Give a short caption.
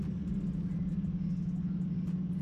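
Lexus IS300's 2JZ-GE straight-six engine idling steadily, a low even rumble with a strong steady hum.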